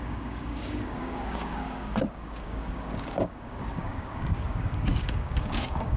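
Clay roof tiles clacking and knocking underfoot as someone moves across a tiled roof, with two sharp clacks in the middle, over a steady low rumble; toward the end, wind buffets the microphone with low thumps.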